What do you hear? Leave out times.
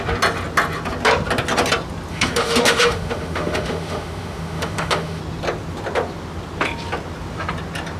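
Hammer striking a sheet-steel patch panel to fold its edge over.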